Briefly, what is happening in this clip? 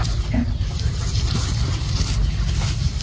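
Two young dogs play-wrestling on grass: faint scuffling with a few soft clicks, over a steady low rumble.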